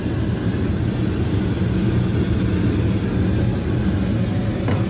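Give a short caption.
Steady fan-like whirring hum.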